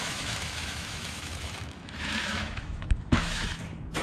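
Corn kernels pouring from a plastic bucket onto a wire cage trap: a dense, steady rattling hiss for about two seconds. Then come shorter rattles as handfuls of corn are spread, with a sharp knock a little after three seconds.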